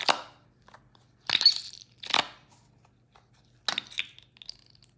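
Mesh stress ball filled with gel beads squeezed by hand, a short squishing crunch with each squeeze, about five times with pauses between.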